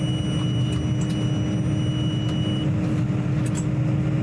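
Tractor engine running steadily while driving a round baler across the field, heard from inside the tractor cab. A thin steady high tone sounds over it for about the first three seconds, then stops.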